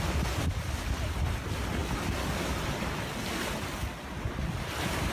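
Wind buffeting the microphone over the steady rush and splash of sea water running past the hull of a sailing boat under way.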